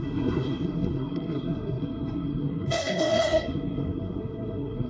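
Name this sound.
train horn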